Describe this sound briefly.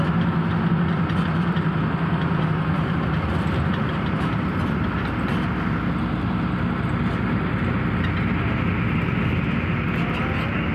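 Intercity bus heard from inside the cabin while driving at road speed: a steady low engine drone under constant road and tyre noise.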